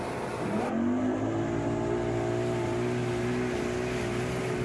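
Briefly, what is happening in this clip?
Mercury 200 hp outboard motor running at planing speed while towing a water-skier, over the rush of water and wind.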